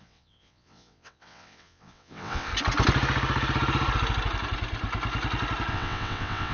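BSA B31's 350cc four-stroke single-cylinder engine being kick-started: after a few faint clicks it catches about two seconds in, revs up briefly, then settles into a steady idle with even firing pulses.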